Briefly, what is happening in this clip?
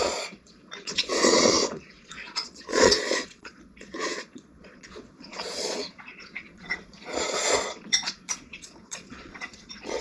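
Two people eating instant noodle soup with chopsticks: irregular loud slurps of noodles and broth from bowls, with chewing in between and a few sharp knocks.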